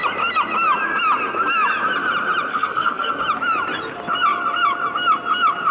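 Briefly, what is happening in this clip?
A dense chorus of many birds calling at once: short arching chirps overlapping without a break.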